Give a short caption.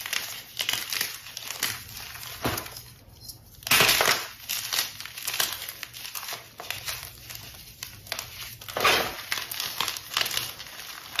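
Hands crushing and crumbling blocks of gym chalk: a continuous run of dry crunches and crackles.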